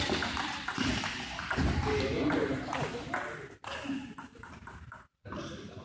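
Table tennis ball being struck by paddles and bouncing on the table in a rally, a string of short sharp clicks, with people talking.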